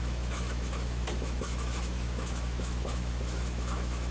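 Sharpie felt-tip marker writing on paper, in many short quick strokes of the tip across the page, over a steady low hum.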